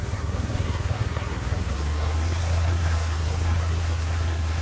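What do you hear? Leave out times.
1944 Willys Jeep engine running steadily as the jeep drives through a shallow river crossing.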